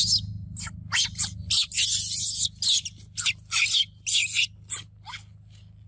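Baby macaque scrabbling through loose gravel with its hands: a quick run of short scrapes and crunches of small stones, stopping about five seconds in.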